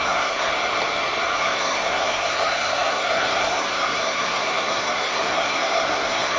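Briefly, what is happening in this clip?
Handheld heat gun running steadily: a rush of hot air with a steady whine, shrinking plastic shrink wrap tight around a mug.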